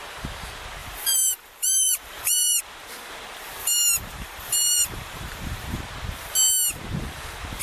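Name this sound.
animal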